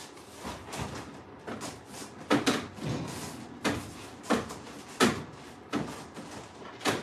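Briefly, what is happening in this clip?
Wire dog-pen panels clanking and knocking as they are handled: a string of sharp, irregular metal strikes, some in quick pairs.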